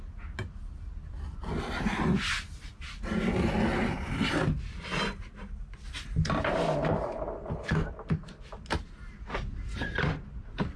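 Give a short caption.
Metal bar stock and tools handled on a workbench. There are stretches of scraping and rubbing as the bar is marked out and shifted.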